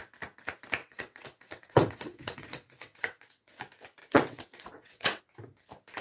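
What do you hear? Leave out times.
Work Your Light oracle cards being shuffled by hand.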